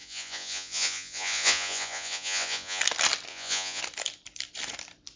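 Plastic wrapping on a small pack of game cards being torn open and crinkled: a dense crackling that thins out near the end.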